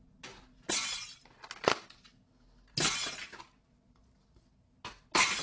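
Plastic packaging crinkling and tearing in three short, crackly bursts, with a couple of sharp clicks between them.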